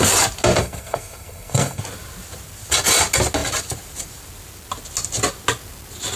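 Small cardboard boxes being handled and set down on a tabletop: sharp knocks about a half and one and a half seconds in, a stretch of papery rustling, then a few light taps.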